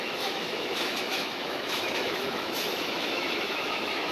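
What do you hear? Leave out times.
Freight train passing close by: pocket wagons loaded with semi-trailers roll past with steady wheel-and-rail noise and clicks over the rail joints.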